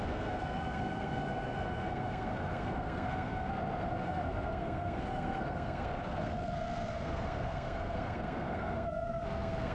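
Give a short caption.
iFlight Nazgul Evoque F5X 5-inch FPV quadcopter's brushless motors and propellers whining at a steady pitch, heard from on board with a rush of air noise underneath.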